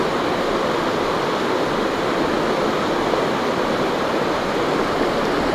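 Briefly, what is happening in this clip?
Rocky river flowing fast over boulders: a steady, even rush of water.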